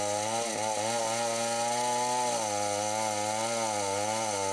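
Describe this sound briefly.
Two-stroke chainsaw running at full throttle and cutting lengthwise along a bengkirai hardwood plank. The engine pitch repeatedly dips and recovers as the chain is loaded in the cut.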